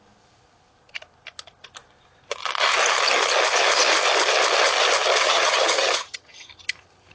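Brass hand coffee grinder grinding coffee beans: a dense, gritty crunching for about four seconds, from a little before halfway in. A few light clicks come before it and a few more after it.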